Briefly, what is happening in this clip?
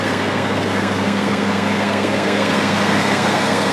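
Lincoln SA-200 Pipeliner engine-driven arc welder running steadily, its engine and generator holding a constant speed with a deep, even hum.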